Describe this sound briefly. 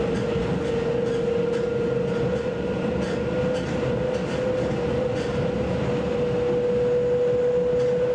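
Running noise inside the passenger compartment of an EN57 electric multiple unit at speed. A steady traction-motor whine climbs slowly in pitch as the train keeps gaining speed, over loud rolling noise and scattered clicks of the wheels over rail joints.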